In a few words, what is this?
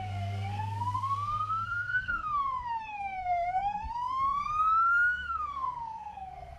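siren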